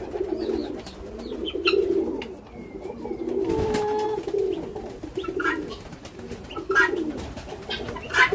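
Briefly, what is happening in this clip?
Domestic pigeons cooing over and over, with many short, sharp chirps and calls from other birds scattered through it.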